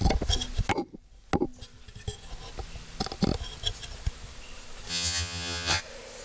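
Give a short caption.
Close handling noise from an aluminum intercooler charge pipe turned in the hand right at the microphone.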